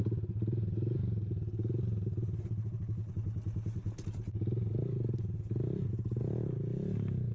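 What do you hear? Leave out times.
Honda MSX 125's single-cylinder four-stroke engine running as the bike is ridden over rough grass, its pitch rising and falling with the throttle.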